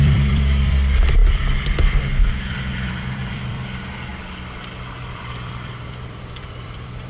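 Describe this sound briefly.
Light aircraft's piston engine being shut down after parking.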